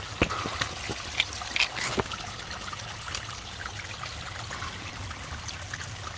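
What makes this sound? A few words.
footsteps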